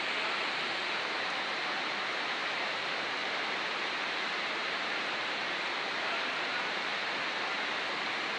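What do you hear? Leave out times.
Torrential rain and floodwater rushing down a street: a loud, steady, unbroken rush of water.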